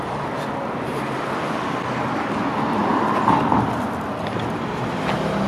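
A road vehicle passing by, its tyre and engine noise swelling to its loudest about three seconds in and then fading.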